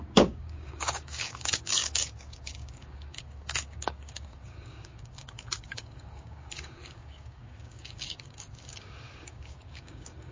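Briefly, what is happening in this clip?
Packing tape being cut with a folding knife and pulled off the plastic base of a knife sharpener.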